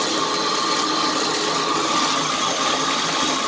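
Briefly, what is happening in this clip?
Water from a bathtub tap pouring steadily into the tub and splashing over hands rinsing a sponge under the stream.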